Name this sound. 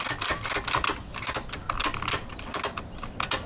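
ratchet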